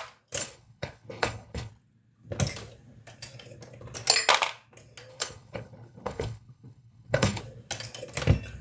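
Dillon RL 550C progressive reloading press being worked by hand: clusters of sharp metallic clicks and clinks as the shell plate is turned and the handle is stroked to seat and crimp the last .38 Special bullet.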